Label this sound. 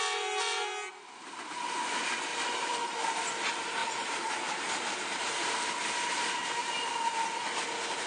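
freight train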